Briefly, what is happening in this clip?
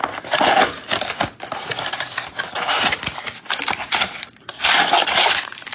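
A cardboard trading-card blaster box being torn open by hand: irregular crinkling, tearing and rubbing of cardboard and packaging, with a few sharp taps and knocks.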